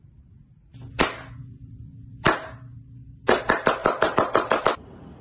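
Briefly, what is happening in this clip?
Hand claps.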